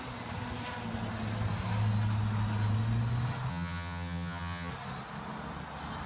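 SK450 quadcopter's brushless motors and propellers humming in flight. The pitch rises a little, then drops about four seconds in, and the hum grows fainter as the drone moves away.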